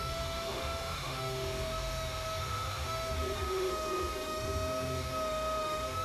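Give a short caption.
Power sander running steadily with a high whine over a rushing hiss, its pitch sagging slightly now and then, while sanding a camper van's bodywork to prepare it for paint.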